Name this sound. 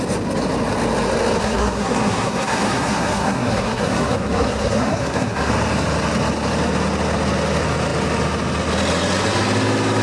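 truck engine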